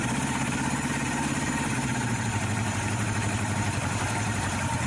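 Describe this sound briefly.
Honda CB750's air-cooled inline-four idling, heard close at the exhaust pipes.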